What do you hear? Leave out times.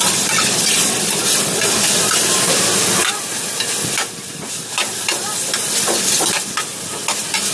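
Food frying and sizzling in a small saucepan while a spatula stirs it, tapping and scraping against the pot in sharp irregular clicks.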